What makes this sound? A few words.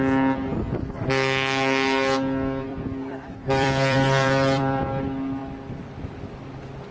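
ship horn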